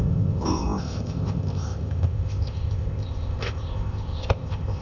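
A steady low hum runs throughout. A couple of short metallic clicks come from tools and hands working on a car's front brake caliper, one past the middle and one near the end.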